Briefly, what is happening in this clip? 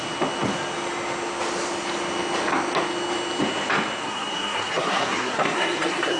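Ride inside a moving R42 subway car.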